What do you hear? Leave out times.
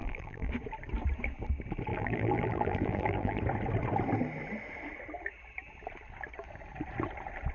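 Scuba regulator breathing recorded underwater.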